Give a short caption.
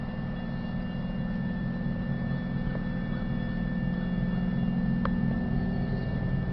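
Railroad crossing warning bell ringing steadily and faintly while the crossing gates lower.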